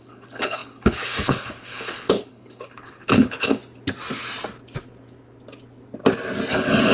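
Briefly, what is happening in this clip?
Cardboard shipping box being opened by hand: tape cut and pulled, flaps folded back, and cardboard scraping and rustling as an inner box is slid out, with scattered sharp knocks and clicks.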